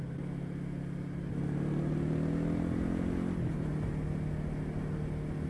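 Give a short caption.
Yamaha YZF-R3's 321 cc parallel-twin engine through an Akrapovič carbon slip-on exhaust, under way on the road.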